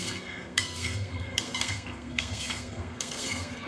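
Metal spoon stirring a thin liquid mixture round a ceramic bowl, scraping steadily and clinking against the bowl about once a second.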